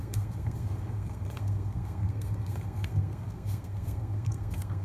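A cat licking wet paste treat from a squeeze tube: irregular small wet clicks and smacks of its tongue and mouth. A steady low hum runs underneath.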